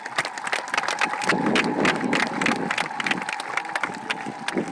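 Crowd clapping, many irregular overlapping claps, with a steady high tone held underneath.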